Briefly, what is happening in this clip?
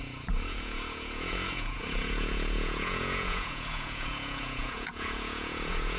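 A BMW G450X's single-cylinder four-stroke engine on a dual-sport ride, its revs rising and falling again and again as the throttle is worked.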